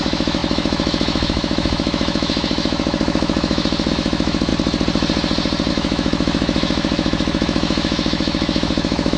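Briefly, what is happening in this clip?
Stationary single-cylinder diesel engine running steadily, driving a large circular saw blade that rips through a coconut-wood log. The engine's fast even chugging sits under the hiss of the blade in the wood.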